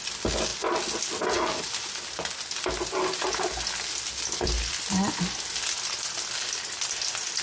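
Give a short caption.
Egg-battered skewers of ham, crab stick, vegetables and pork sizzling in hot oil on an electric griddle pan, with a steady hiss. A metal spatula clicks and scrapes against the pan again and again as the pieces are turned.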